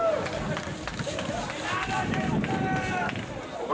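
Voices shouting and calling out over steady outdoor crowd noise, with a short rising-and-falling call at the start and longer held calls after about two seconds.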